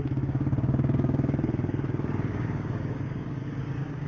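Small electric ice shaver running with a steady buzzing motor while it shaves a block of ice. It is loudest about a second in and eases off toward the end.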